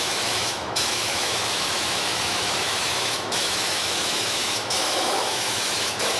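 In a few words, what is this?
spray gun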